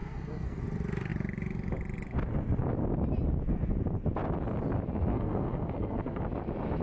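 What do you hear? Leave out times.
A moving road vehicle running loudly and steadily.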